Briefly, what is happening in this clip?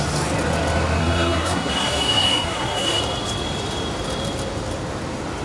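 Busy outdoor street ambience: road traffic running steadily, short horn-like toots now and then, and the voices of a gathered crowd talking among themselves.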